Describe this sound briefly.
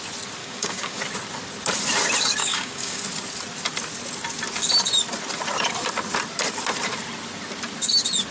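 Yardlong bean pods being picked by hand: leaves and vines rustle, with scattered sharp snaps and clicks as the stems break.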